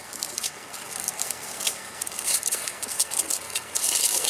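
A lemongrass stalk used as a pestle pounds and mashes chilies in a coconut-shell bowl, giving a run of quick wet taps and squishes. A louder scraping rustle comes about four seconds in.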